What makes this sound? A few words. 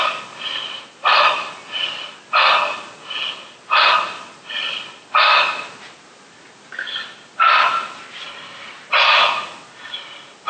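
breathing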